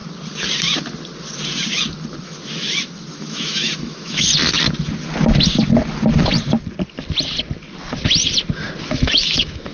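Fly line zipping through the rod guides as it is stripped in, in rhythmic pulls about once a second, each pull with a rising-then-falling pitch. A cluster of knocks and rustling from handling the rod comes about halfway through.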